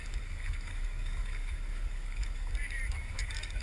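Steady low rumble of wind buffeting the camera's microphone over the sound of a fishing boat under way.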